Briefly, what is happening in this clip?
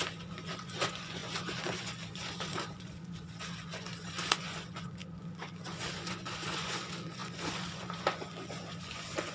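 Black bubble-wrap and plastic packaging crinkling and rustling irregularly as it is handled and pulled open, over a low steady hum.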